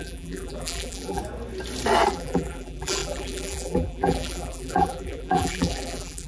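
Metal tongs clinking against a ceramic dish and a pan while sticky stir-fried glass noodles are lifted and dropped into the dish: about ten sharp clinks with short rings at uneven intervals, and a soft wet shuffle of noodles about two seconds in.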